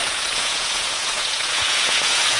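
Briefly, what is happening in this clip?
Whole fish, rubbed with salt and turmeric, frying in hot oil in a black iron pan: a steady, dense sizzle and crackle of bubbling, spitting oil.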